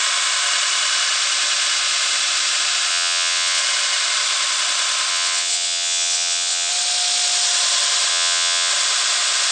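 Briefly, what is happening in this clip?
Belt grinder grinding a bar of 1080 high-carbon steel for a spark test: a steady, loud hiss of the abrasive belt against the steel.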